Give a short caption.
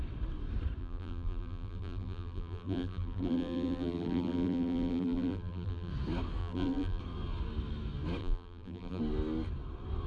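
Dirt bike engine revving hard and dropping back again and again as the rider accelerates and shifts around a motocross track, with a steady rushing noise underneath.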